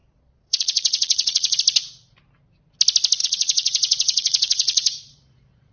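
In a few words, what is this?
prinia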